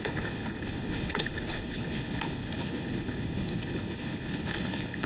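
A metal spoon clinks sharply twice against a steel cooking pot, about a second apart, with a fainter clink a second later, as rice is scooped out. Steady low background noise underneath.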